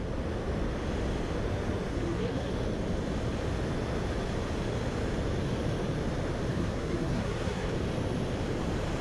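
Heavy wind rush buffeting the microphone, with road noise, as an electric motorcycle accelerates from about 65 to over 90 mph; a steady, dense rumble with no distinct engine note.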